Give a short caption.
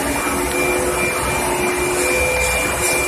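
Steady machine noise of a carbon-steel induction quenching line: a continuous whirring hum under a few thin steady tones, one high and two lower ones that break off and resume.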